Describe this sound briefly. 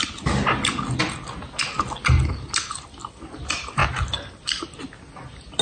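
Close-up mouth sounds of a man chewing and biting pork off the bone: irregular wet smacks and short clicks, in uneven bursts.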